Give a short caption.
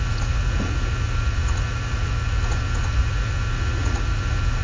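Steady electrical mains hum in the recording, with a few faint computer-mouse clicks.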